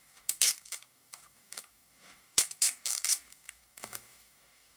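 Fingernails picking and scraping at a sticker on a plastic DVD case: irregular clusters of sharp clicks and scratchy scrapes, loudest just after the start and around the middle.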